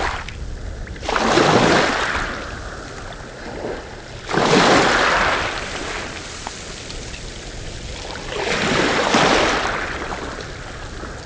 Cayeux-sur-Mer, France - The sea at Pointe du Hourdel
Sound of the sea, with waves lapping on the gravels, at pointe du Hourdel, a place where a lot of seals are sleeping.